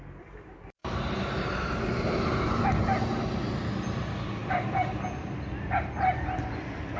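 A dog yipping in short, high calls, about half a dozen, over steady background noise. The sound jumps louder after an abrupt cut about half a second in.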